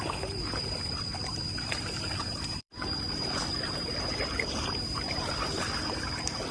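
Feet wading and sloshing through ankle-deep water and clay mud in a flooded rice paddy, with light splashing and trickling and a thin steady high tone behind. The sound drops out for an instant about two and a half seconds in.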